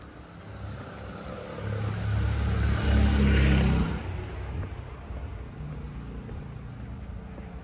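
A motor vehicle drives past on the street. Its engine and tyres swell to a peak about two and a half to three and a half seconds in, then fade.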